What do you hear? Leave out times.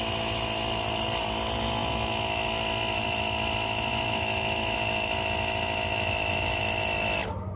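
Mini 12-volt electric air compressor (tyre inflator) pumping up a bicycle tyre.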